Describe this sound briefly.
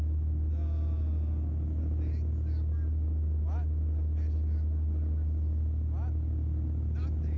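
Party fishing boat running at speed: a loud, steady low engine drone with wind and rushing water.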